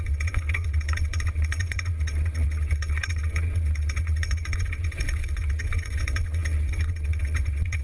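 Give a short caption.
Steady rumble and hiss of a dryland dog-sled rig rolling over a dirt and gravel trail at about 23 km/h, with wind buffeting the rig-mounted microphone.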